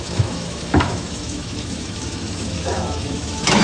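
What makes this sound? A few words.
sizzling butter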